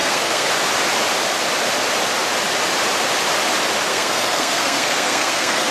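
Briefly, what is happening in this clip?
The Rhine Falls rushing steadily: a great mass of river water pouring over rocks and churning into white water below, as one even, unbroken roar of water.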